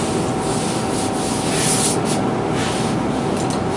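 Steady rubbing and hissing as an eraser is wiped across a whiteboard to clear marker notes, with a faint steady hum underneath.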